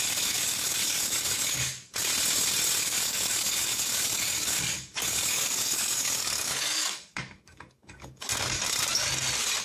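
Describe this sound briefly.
Harbor Freight Chicago Electric 18V cordless impact wrench hammering on a factory-torqued wheel hub assembly bolt.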